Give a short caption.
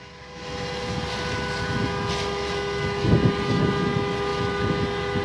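Engine-driven fire pump running steadily with a constant high whine and drone while feeding the firefighting hoses.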